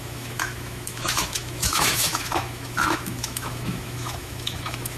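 A person biting and chewing something, heard as scattered short clicks and crunches. The loudest of these comes about two seconds in, with another about a second later.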